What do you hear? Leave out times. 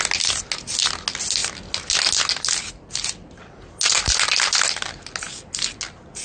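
Aerosol spray-paint cans sprayed onto poster board in many short, irregular hissing bursts, with a few sharp knocks.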